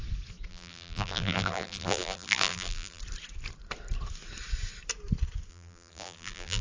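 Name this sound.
water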